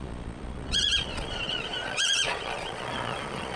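A wading bird calls twice, about a second and a half apart, each call a short wavering note, with fainter calls between.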